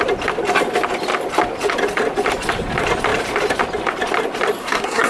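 Horse walking: a steady, even clip-clop of hoof strikes, several a second.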